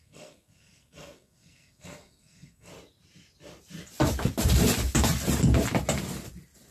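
Laboured breathing from cattle lying on their side, short puffs a little faster than one a second. From about four to six seconds in, a loud, rough, rasping noise drowns them out.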